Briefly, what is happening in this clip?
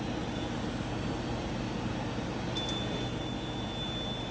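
Blown film extrusion line running: a steady machinery hum and blower noise.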